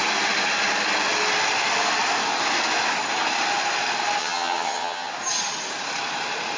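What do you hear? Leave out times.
New Way Mammoth front-loader garbage truck running while working a dumpster with its front forks, a steady engine and hydraulic drone.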